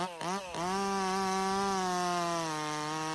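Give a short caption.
Stihl MS 261 C 50cc two-stroke chainsaw with a custom-built muffler, run at full throttle while bucking a poplar log; its pitch sags a little as the chain loads up in the cut.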